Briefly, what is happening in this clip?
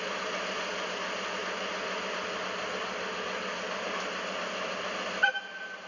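Steady drone of an idling engine with several held tones, unchanging throughout.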